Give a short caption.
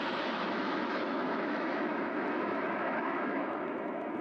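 Jet engines of a formation of aerobatic jets passing overhead.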